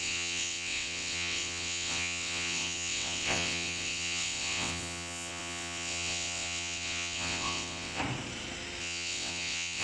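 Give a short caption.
HBY4-10 automatic compressed earth brick machine running: a steady hum and hiss.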